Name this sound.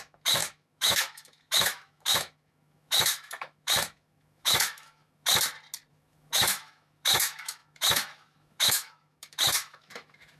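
airsoft gun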